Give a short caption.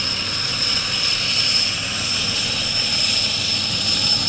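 Brush Type 4 diesel locomotive working hard under load, hauling a train up a steep 1 in 75 gradient. The engine runs steadily.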